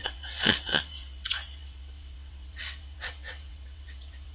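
A man's quiet breathing and small mouth sounds, a few soft clicks and puffs, ending in a breathy exhale like a sigh.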